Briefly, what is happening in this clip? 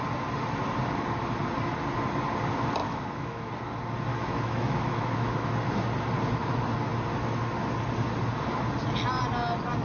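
Car engine running at low revs with road noise, heard from inside the cabin while creeping in stop-and-go traffic: a steady low hum.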